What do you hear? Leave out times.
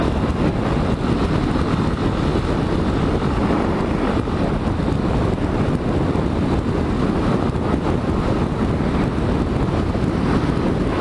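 Yamaha Fazer 250's air-cooled single-cylinder engine running steadily as the motorcycle rides along, mixed with heavy wind noise on the microphone.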